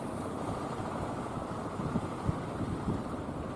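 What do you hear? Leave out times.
Surf washing steadily.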